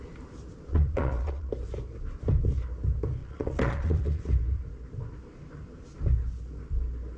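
Flour being scooped with a measuring cup and tipped into a glass mixing bowl of batter: irregular low thuds, with a couple of sharp clinks of the cup.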